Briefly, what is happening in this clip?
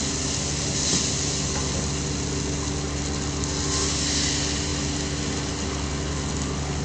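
Chili spice paste sizzling in a wok while a metal spatula scrapes and clinks against the pan.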